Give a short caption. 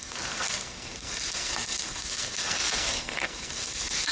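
A bird's cry.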